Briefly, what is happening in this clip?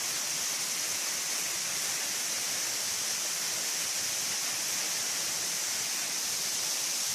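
Dense sleet falling: a steady hiss of ice pellets striking the roof, patio and yard. A low rumble comes and goes underneath in the later part.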